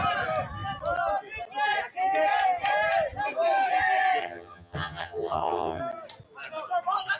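Several voices shouting and calling across the field, with no clear words: short shouts overlapping, some calls held for about a second near the middle.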